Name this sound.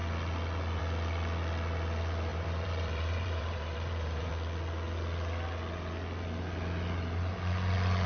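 tractor engine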